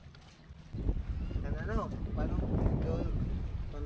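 Wind buffeting the microphone, a low rumble that starts about a second in, with voices talking under it.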